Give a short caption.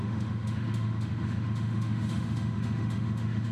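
CSX freight diesel locomotive sounding its multi-note air horn at the road crossings.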